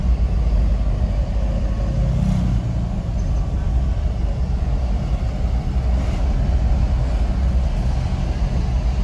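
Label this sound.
minibus engine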